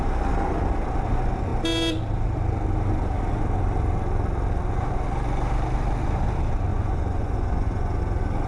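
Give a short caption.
Royal Enfield Himalayan 411 motorcycle riding at steady speed, its single-cylinder engine and wind making a constant low rumble.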